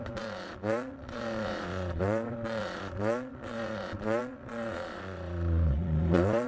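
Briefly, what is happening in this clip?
BMW 330Ci E46's 3.0-litre straight-six, fitted with Schmiedmann headers and cats, straight pipes and a Bastuck exhaust, being revved in neutral: quick blips again and again, each rising and falling in pitch.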